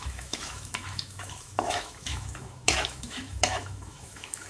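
Wooden spatula stirring cashews, almonds and raisins in hot ghee in a nonstick kadai: irregular scrapes and light knocks of the nuts against the pan over a light sizzle of the ghee on a low flame.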